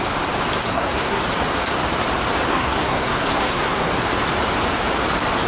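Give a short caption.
Steady rain: an even hiss of rainfall with scattered light ticks of single drops.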